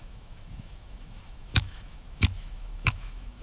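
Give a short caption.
An ice chisel (tuura) striking lake ice: a single blow.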